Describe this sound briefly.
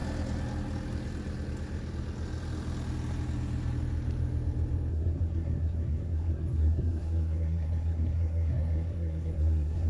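2017 Bobcat skid-steer loader's diesel engine idling steadily.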